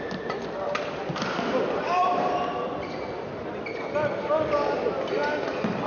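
Badminton doubles rally: sharp racket strikes on the shuttlecock in the first second or so, then short squeaks of shoes on the court mat as the players move, over the hum of a large hall.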